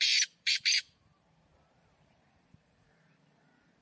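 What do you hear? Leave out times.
Black francolin calling: one harsh phrase of five quick notes.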